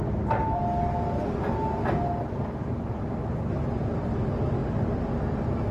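Metro-Cammell M-Train saloon doors and the platform screen doors opening at a station, with a two-note falling chime sounding twice near the start. A steady low rumble from the standing train runs underneath.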